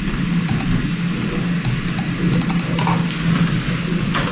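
Typing on a laptop keyboard: a run of irregular key clicks as a spreadsheet column header is typed in.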